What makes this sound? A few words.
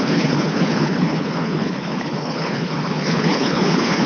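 ocean waves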